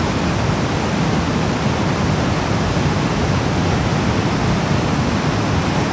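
Fast whitewater creek cascading over boulders: a steady, loud rush of water.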